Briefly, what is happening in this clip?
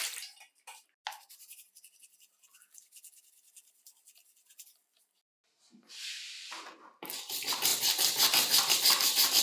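An aluminium drill housing set down in a plastic tray with a knock.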